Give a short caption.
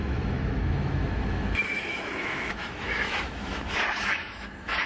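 Car interior road and engine rumble while driving.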